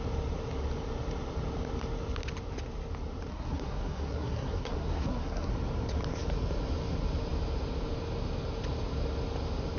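Low rumble of a car's engine and tyres heard from inside its cabin as it drives along, with a steady hum and a few light clicks.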